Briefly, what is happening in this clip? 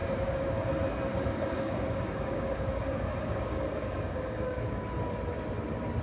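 Freight train of tank wagons rolling slowly along the track behind a class 220 diesel locomotive, a steady rumble of wheels and engine.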